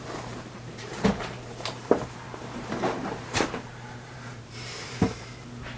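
Scattered knocks and clatters of a soft-sided suitcase and its contents being handled on a bed, five or so sharp knocks over a few seconds, with a faint low hum beneath.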